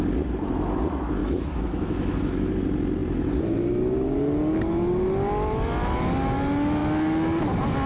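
BMW S1000RR inline-four engine under a steady rush of riding noise, then accelerating from about three and a half seconds in, its pitch climbing and dropping back at two upshifts.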